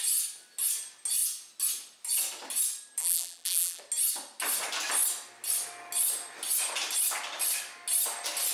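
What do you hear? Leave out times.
Kitchen knife being honed on a sharpening steel.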